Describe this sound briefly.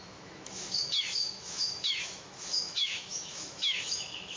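Long-tailed shrike (cendet) singing hard.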